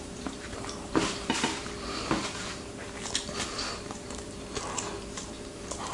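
Someone eating a sandwich, with soft mouth sounds and scattered light clicks and clinks of dishes being handled; the sharpest click comes a little under a second in.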